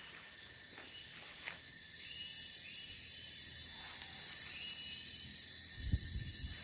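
Steady, high-pitched drone of insects such as crickets, with a soft low thump about five and a half seconds in.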